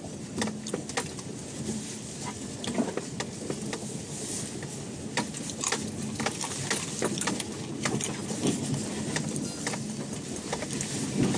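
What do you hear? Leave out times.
Cabin noise of a 2010 Subaru Forester driving across a cornfield of stubble and patchy snow.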